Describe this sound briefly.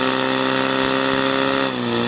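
Portable fire pump engine running at full throttle during a firefighting-sport attack.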